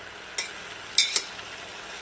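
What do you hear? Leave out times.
A metal slotted spoon scraping and clinking against a stainless-steel pot as diced potatoes are stirred in hot oil, with several sharp, irregular clinks. The oil sizzles softly underneath.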